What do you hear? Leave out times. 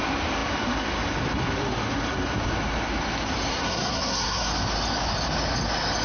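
Great Western Railway Intercity Express Train (Hitachi Class 800-series) moving through the station: a steady rumble of wheels and running gear on the rails.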